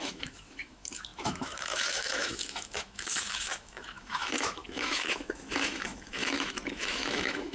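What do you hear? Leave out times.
Crisp unripe green plums being bitten and chewed by two people close to the microphone.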